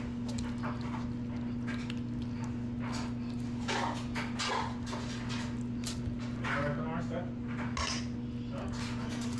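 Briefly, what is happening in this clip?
Sheets of aluminium foil being folded and crinkled by hand around a stuffed whole fish. Small taps and handling noises first.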